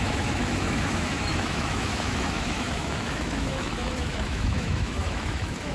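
Steady rain falling, pattering on wet pavement and roofs.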